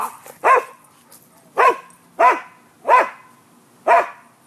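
A dog barking: six loud barks, roughly one a second, the first two coming close together.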